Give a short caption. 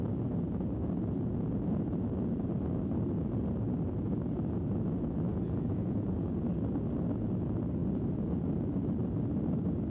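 Cabin noise of a Boeing 737-800 on its take-off roll: the jet engines at take-off power and the wheels running on the runway make a loud, steady din.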